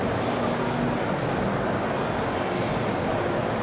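Steady, even rumbling noise of a large indoor exhibition hall, with no distinct events standing out.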